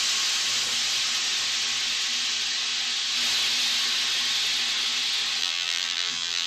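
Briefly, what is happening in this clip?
Small rocket's motor burning during powered ascent, heard from the onboard camera on the rocket itself: a loud, steady rushing noise.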